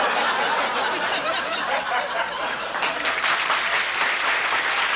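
Audience laughing and applauding, a steady wash of clapping with laughter in it.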